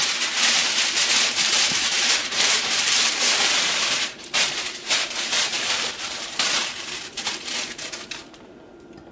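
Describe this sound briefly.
Aluminum foil being pulled from the roll and crinkled and folded by hand into a strip: a loud, continuous crinkling and rustling with sharp crackles.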